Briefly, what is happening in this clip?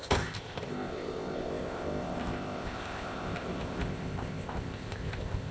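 Car engine accelerating from a stop, heard from inside the cabin.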